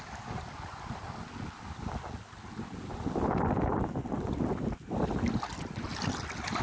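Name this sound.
wind, wading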